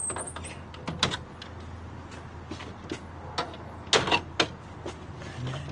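Plastic grille clips on a Mk2 Golf being worked loose by hand: irregular sharp clicks and knocks of plastic, loudest about a second in and in a quick cluster a little past halfway.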